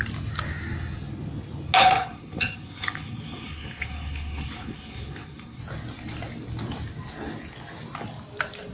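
Utensils stirring and whisking semolina batter with milk in a glass bowl: soft scraping and faint taps, with one sharp clink about two seconds in and a smaller one just after.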